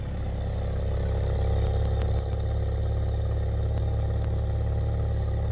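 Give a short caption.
2022 Audi S4's 3.0-litre turbocharged V6 idling after a cold start, heard at the exhaust with the factory sport resonator.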